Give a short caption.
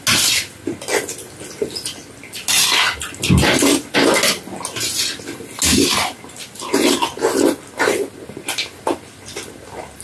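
Two people eating noodles: irregular slurps and chewing, with forks and spoons clicking and scraping on steel plates.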